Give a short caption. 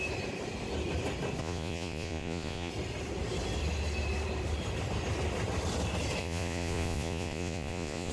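A train's cars rolling steadily past with a continuous rumble and the clatter of wheels over the rails, and a faint high wheel squeal coming and going.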